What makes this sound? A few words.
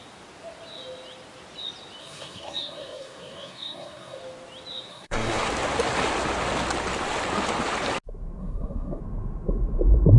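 bird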